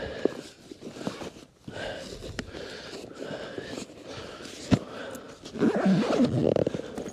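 A man breathing hard and panting from running, in repeated heavy breaths that grow louder near the end, with a few sharp knocks or footfalls.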